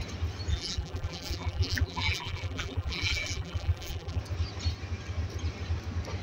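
Pakistan Railways passenger coaches rolling slowly along the track: a low, steady rumble with scattered light metallic clinks from wheels and couplings.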